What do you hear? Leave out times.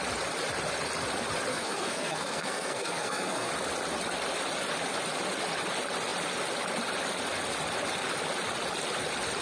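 Shallow rocky stream running over stones and a low cascade, a steady rushing, splashing flow of water.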